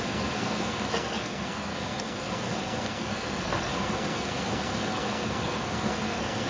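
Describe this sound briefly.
Food frying in hot oil in a pan, a steady sizzle, with a utensil stirring and clicking against the pan now and then.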